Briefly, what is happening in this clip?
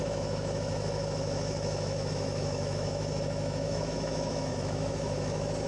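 Diesel engines running steadily: a JCB 3DX backhoe loader working its front loader bucket of soil next to an Eicher tractor. Faint high squeaks come and go.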